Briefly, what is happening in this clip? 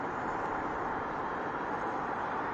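City street traffic.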